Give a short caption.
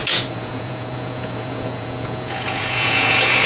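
A quick series of sharp clicks as N-gauge turnout (point) machines snap over, switched by a microcontroller point controller.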